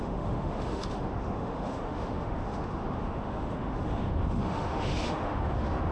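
Steady wind rumble buffeting the microphone, with a single sharp click about half a second in and a brief rustle about four and a half seconds in.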